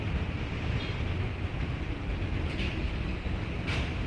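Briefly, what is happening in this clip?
Typhoon wind and heavy rain.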